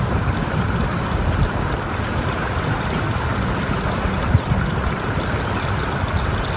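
Steady rush of river water flowing over a riffle, with a light low rumble of wind on the microphone.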